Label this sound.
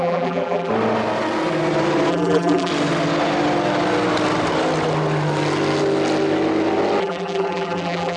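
race car engine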